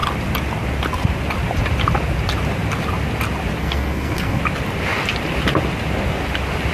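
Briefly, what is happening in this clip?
A person chewing a mouthful of fried fish and rice eaten by hand, with irregular small wet clicks from the mouth and fingers over a steady low background rumble.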